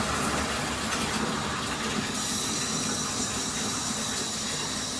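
Water running from a bathtub faucet into a filling tub, a steady rush; about two seconds in its sound shifts as the tap is turned.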